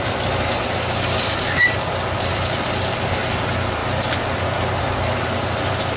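Mangrove snapper fillets frying in shallow oil in a skillet, a steady sizzle, with a single short clink about one and a half seconds in.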